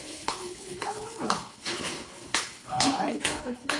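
A voice humming or singing without words over sharp hand claps in a steady beat of about two a second.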